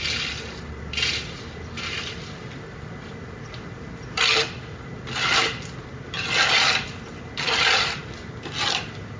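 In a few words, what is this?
scraping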